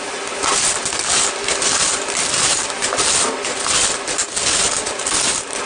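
Fried peanuts scooped with a metal spoon across baking paper and tipped into a glass jar: a quick run of paper crinkles and nuts rattling against the glass, stopping shortly before the end.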